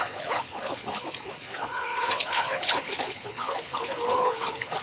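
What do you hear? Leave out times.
Laying hens clucking in a battery cage: short, repeated calls through the whole stretch.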